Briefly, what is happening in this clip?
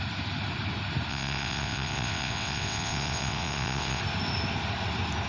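Hitachi diesel-electric locomotive No. 4515 hauling a passenger train into a station.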